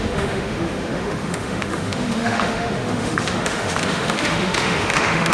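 Sports hall ambience: indistinct voices murmuring, with scattered, irregular sharp clicks of table tennis balls bouncing.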